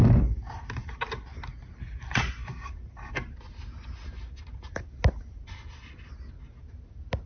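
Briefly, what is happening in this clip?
Handling noises from unboxing old equipment.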